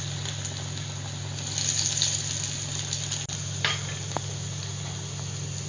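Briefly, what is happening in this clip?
Chopped garlic and dried red chili sizzling in hot ghee in a small tadka pan on a gas flame, the tempering for dal tadka.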